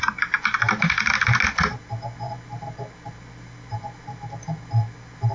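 Computer keyboard typing, a password being entered: a quick run of keystrokes for about two seconds, then fainter, scattered clicks.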